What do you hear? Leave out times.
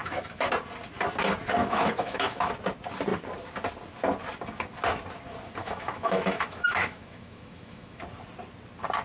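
Irregular clicks, taps and scraping as the metal shield plate and plastic parts of an opened Xbox One console are handled and cables reconnected.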